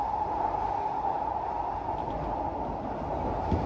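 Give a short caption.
Singapore MRT train heard from inside the car while running.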